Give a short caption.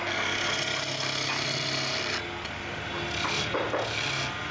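Hand chisel cutting a spinning oak spindle on a wood lathe: a continuous scraping hiss of shavings coming off, which breaks off briefly several times, over a steady low motor hum.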